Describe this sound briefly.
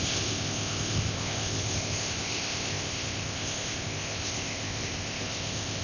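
Car ferry underway, heard from the open deck: a steady low engine hum with the rush of water and wind over it.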